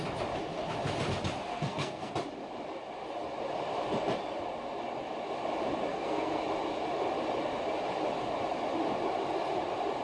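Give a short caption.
A PKP TLK passenger train running on the rails: a steady rumble of wheels on track.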